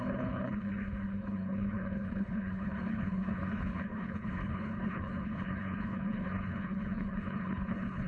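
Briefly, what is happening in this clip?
Motorcycle engine and exhaust heard from a camera mounted on the moving bike, with wind noise.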